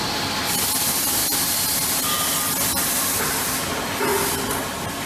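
Injection moulding machine and its unloading robot arm running, with a loud hiss of released air that starts about half a second in and stops about four and a half seconds in. A sharp clunk comes shortly before the hiss ends, over a steady machinery noise.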